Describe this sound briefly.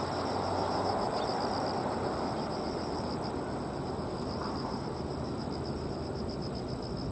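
Insects trilling, a rapid pulsed chirp with a higher steady note above it, over a steady outdoor rush.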